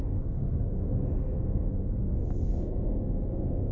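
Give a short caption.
Steady low rumble of tyres and engine heard from inside a moving car's cabin, with a faint constant hum and a few brief faint hisses.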